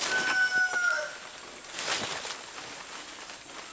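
Leaves and branches rustling and shaking as a man climbs a tree trunk, in two bouts: one at the start and one about two seconds in. Over the first rustle, a bird gives one drawn-out call, steady in pitch and dipping at the end.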